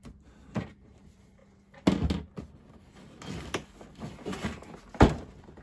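A cardboard box being handled and opened: a short knock, then a louder stretch of cardboard scraping and rustling at about two seconds, and a sharp thump near the end.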